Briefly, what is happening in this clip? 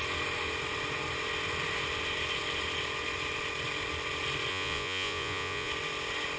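Go-kart engine running at speed, heard from onboard.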